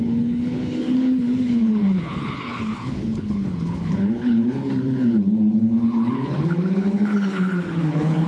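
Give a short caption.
Suzuki Swift hatchback's engine revving hard through the gears and falling away again and again as it is thrown through a tight slalom course, with tyres squealing at times.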